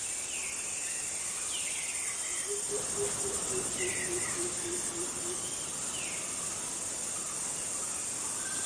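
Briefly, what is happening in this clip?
Night jungle ambience.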